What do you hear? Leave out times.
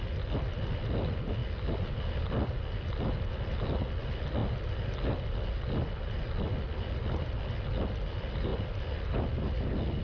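Motorcycle engine running steadily at cruising speed, with wind rushing over the microphone.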